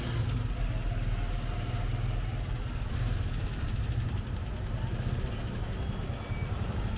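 Motorcycle engine of a tricycle running steadily, heard from inside its sidecar as a loud, deep drone.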